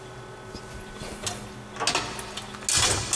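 The coolant line on a Tormach 440 CNC mill being repositioned by hand: faint clicks and scrapes, then a louder rustling scrape about two and a half seconds in, over a steady low hum.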